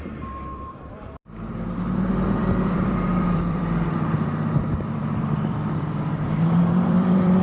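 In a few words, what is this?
heavy machinery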